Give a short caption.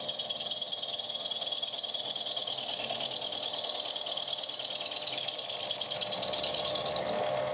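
A milling machine runs as an end mill takes a decent cut on a brass rod held in a hex collet block, machining a flat of a hex.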